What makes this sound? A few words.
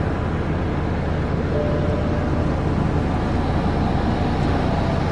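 background noise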